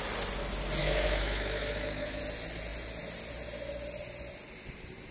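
Heavy truck's diesel engine passing close by. It grows louder to a peak about a second in, then fades away.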